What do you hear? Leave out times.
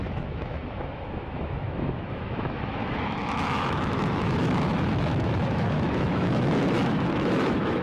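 Eurofighter Typhoon's twin EJ200 turbofans during a flying display pass: loud, continuous jet noise.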